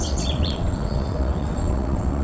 A blackbird and a tit are singing. At the end, a plane is doing big noise in the sky.